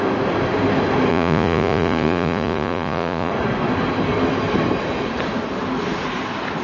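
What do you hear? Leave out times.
A Ganz-MÁVAG BVmot diesel multiple unit passes close by and pulls away.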